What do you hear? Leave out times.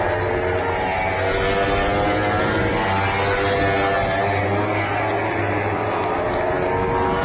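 MotoGP racing motorcycles' 1000 cc four-cylinder engines running at high revs, several bikes' notes overlapping and rising and falling in pitch as they accelerate and slow.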